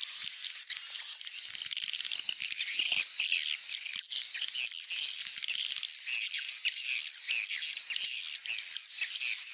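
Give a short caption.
Recorded swiftlet lure sound: a dense, unbroken chorus of many swiftlets chirping and twittering, with a thin, high steady whistle running through it. It is a call sound layered over a roosting sound, played in swiftlet farming to draw the birds into a nest house and make them stay.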